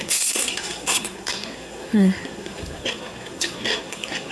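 Close-miked eating of noodles: a loud slurp as they are sucked in about half a second in, then chewing with many small wet clicks and smacks. A short hummed "mm" from the eater comes about two seconds in.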